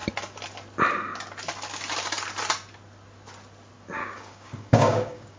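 Baking parchment crinkling and rustling as a hot galette is slid out of its round baking dish, then a single loud clunk about five seconds in as the dish is moved and knocks on the glass-ceramic hob.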